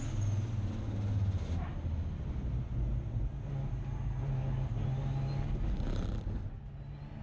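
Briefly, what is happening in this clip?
Turbocharged 13B rotary engine of a Mazda RX8 race car accelerating hard.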